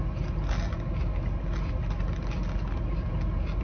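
A person chewing a mouthful of hamburger, with faint scattered mouth clicks, over a steady low rumble of the car cabin.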